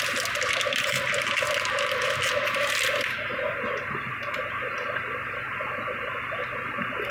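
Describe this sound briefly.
Crinkling and rustling of a plastic parts bag being handled and opened.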